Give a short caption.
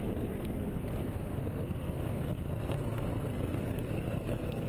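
Motorcycle engine running steadily while riding on a gravel road, under wind and road noise.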